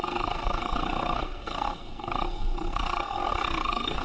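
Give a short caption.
Dirt bike engine running hard and revving up and down as the bike is ridden over a sandy motocross track.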